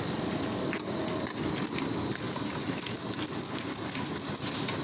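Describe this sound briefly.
French fries deep-frying in large fryers of bubbling oil, sizzling steadily with a dense crackle, over a steady low rumble.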